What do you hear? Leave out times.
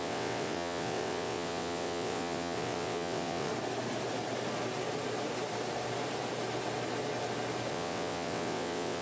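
Small rice-mill husking machine (paddy huller) running with a steady, even noise and a low hum, husked grain streaming from its spout into a bucket.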